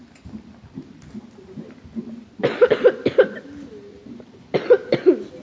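Two short bouts of coughing, each a few quick coughs in a row: the first about two and a half seconds in, the second near the end.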